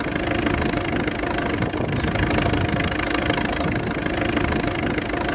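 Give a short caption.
J. I. Case 40-72 tractor's four-cylinder valve-in-head engine, 7-inch bore by 8-inch stroke, running steadily under load while pulling a multi-bottom plow.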